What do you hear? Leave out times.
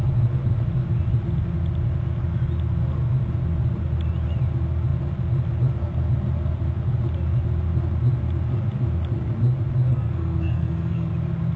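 A steady low rumble with a faint constant hum in it, unbroken throughout.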